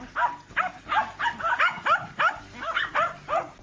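Dogs yapping in quick, high-pitched barks, about three or four a second, stopping shortly before the end.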